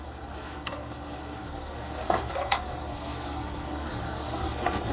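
Cleaned blue crab halves being laid into a steamer pot by hand, their shells clicking and scraping against each other and the pot's rack a few times, the sharpest clicks about halfway through. A steady low hum and hiss runs underneath.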